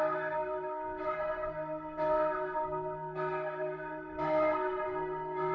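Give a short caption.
Church bells of the Neumünster in Würzburg ringing in full peal. Several swinging bells strike over and over, their tones overlapping above a sustained low hum.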